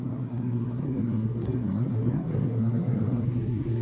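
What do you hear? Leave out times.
Refrigerator running, recorded from inside the cabinet: a steady low hum with a few steady tones.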